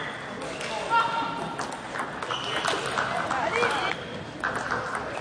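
Singles rally in a sports hall: sharp hits at irregular intervals and short squeaks of shoes on the court floor, over the chatter of voices in the hall.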